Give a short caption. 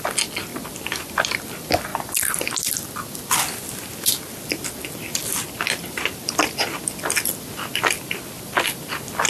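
Close-miked chewing of a soft pink cream dessert, with many small wet mouth clicks and smacks scattered irregularly throughout.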